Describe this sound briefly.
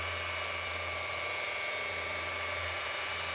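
Handheld electric paint-correction machine running steadily on a car's paintwork, a constant high whine over a wavering low hum.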